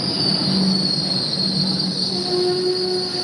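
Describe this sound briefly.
Indian Railways passenger coaches rolling past a station platform, with a steady high-pitched squeal over the rumble of the wheels.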